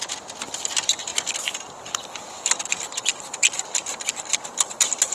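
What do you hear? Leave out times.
Irregular metal clicks and clinks from a Thule Hullavator kayak lift's roof-rack mount as its stiff release pin is worked loose by hand.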